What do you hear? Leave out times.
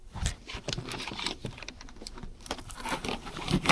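An insulated catering bag and a clear plastic catering tray being handled: a run of short rustles, crinkles and clicks as the lidded tray is set into the foil-lined bag.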